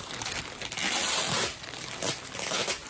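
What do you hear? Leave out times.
Thin plastic bag crinkling and rustling as it is handled and pulled open.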